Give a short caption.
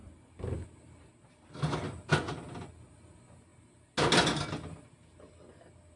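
Stainless steel wok being handled on a gas stove: a few separate knocks and clattering metal bursts as it is lifted, tilted and set back on the burner grate.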